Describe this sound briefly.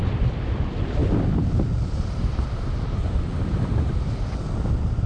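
Wind buffeting a GoPro's microphone during paraglider flight: a loud, steady rushing roar, heaviest in the low end, with gusty flutter.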